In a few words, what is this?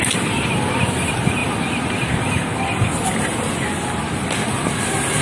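outdoor ambience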